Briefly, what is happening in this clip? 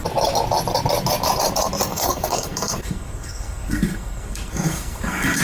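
Threaded metal pipe tee being screwed by hand onto a metal nipple pipe: clinks and knocks of metal on metal.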